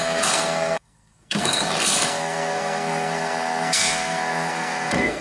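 Minn Kota Deckhand 40 electric anchor winch motor running steadily as it pays out rope and lowers the anchor, breaking off for half a second about half a second in. It stops near the end as the anchor reaches the bottom, the winch's automatic stop on the way down.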